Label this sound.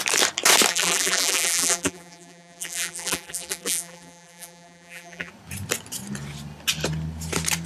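foil wrapper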